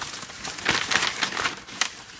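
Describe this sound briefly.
A plastic mailer bag and tissue paper crinkling and rustling as a cardboard shoebox is pulled out of them.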